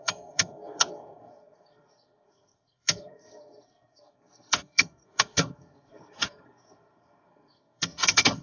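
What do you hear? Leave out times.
Tower crane cab while the crane slews.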